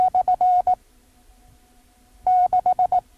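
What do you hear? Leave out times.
Morse code on a code practice cassette: one steady mid-pitched beep keyed into characters.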